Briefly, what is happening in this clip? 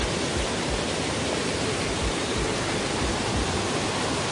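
Mountain stream rushing and splashing over boulders in small cascades, running high after heavy rain. A steady, loud, unbroken rush of water.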